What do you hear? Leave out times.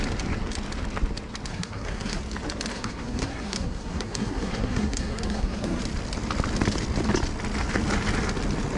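Sonder Evol GX mountain bike riding along a dirt trail: tyres rolling and crackling over the ground while the bike rattles with many small clicks.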